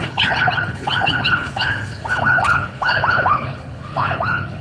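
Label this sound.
dog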